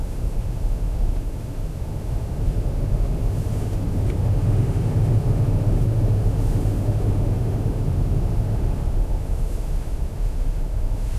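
Car driving, heard from inside the cabin: a steady low rumble of engine and road noise that grows a little louder through the middle.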